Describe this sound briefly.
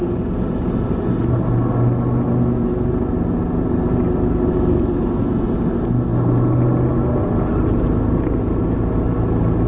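Honda CTX700 motorcycle's 670 cc parallel-twin engine running steadily under way.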